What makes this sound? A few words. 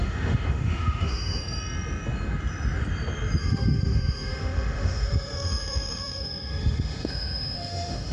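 train wheels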